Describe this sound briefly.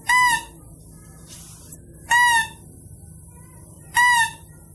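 Lesser mouse-deer (kancil) lure call.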